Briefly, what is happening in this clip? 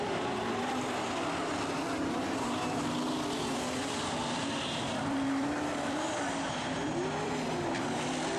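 Several dirt-track speedway race cars lapping an oval together, their engines revving up and falling away as they go through the corners, heard as overlapping rising and falling tones.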